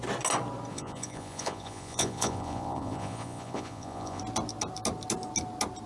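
Sharp metallic clicks and clinks of hand tools on engine-bay hardware. It starts with a few scattered knocks, then a run of even ticks, about four a second, near the end.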